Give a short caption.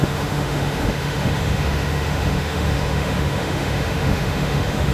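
Diesel engine of a concrete pump truck running steadily at idle, a steady low hum with a few held tones.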